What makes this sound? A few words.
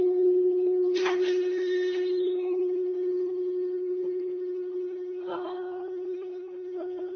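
metal plate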